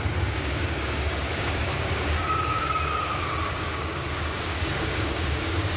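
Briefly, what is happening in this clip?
Steady low rumble of a truck's engine and tyres heard from inside the cab while driving through a road tunnel, which makes it sound like an underground train.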